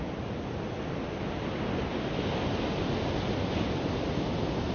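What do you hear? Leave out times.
Ocean surf.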